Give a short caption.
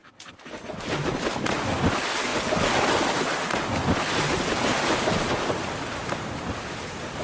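Ocean surf washing onto a shore.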